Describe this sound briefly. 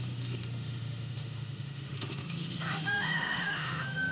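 A low steady hum.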